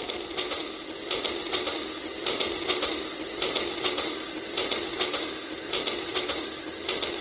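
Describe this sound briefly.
Battery-powered toy train running on plastic track: the small motor and gearbox whirr and the wheels click and rattle in a rapid, uneven stream.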